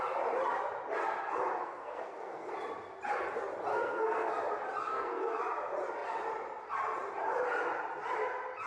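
Many kennelled shelter dogs barking and yipping at once, a continuous din of overlapping barks with no break.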